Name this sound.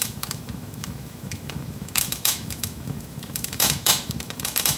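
crackling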